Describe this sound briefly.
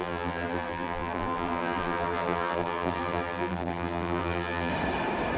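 CP Intercidades train of stainless steel Corail-type coaches rolling past alongside the platform: a steady rumble of wheels on rail, with a faint high ringing above it.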